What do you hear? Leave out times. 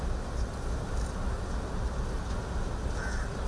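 Steady low rumble and noise.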